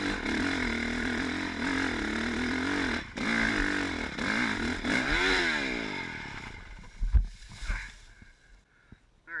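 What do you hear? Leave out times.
Honda dirt bike engine revving up and down as it is ridden along a rough wooded trail, the throttle opening and closing again and again.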